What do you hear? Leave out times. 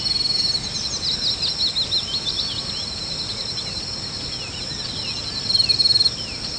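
Crickets trilling steadily in a high, unbroken chorus, with birds singing over it in short bursts of chirps.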